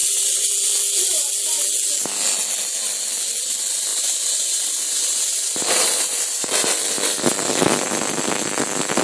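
High-voltage arc from an oil-immersed X-ray transformer, fed through a 1500 W ballast, hissing steadily. About six seconds in it turns into a rougher crackle, with one sharp snap near eight seconds, as the variac feeding it is turned up.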